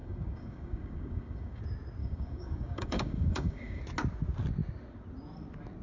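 A 1972 Porsche 911 coupe's door being opened: a few sharp metallic clicks from the handle and latch, about two and a half to four and a half seconds in, over a low rumble of handling noise.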